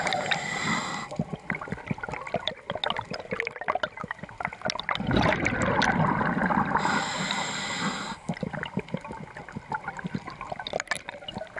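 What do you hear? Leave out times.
Scuba regulator breathing heard underwater: four long bubbling surges of exhaled air, each ending in a brief hiss, with steady crackling clicks in the water between them.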